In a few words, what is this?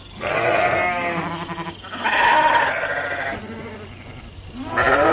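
sheep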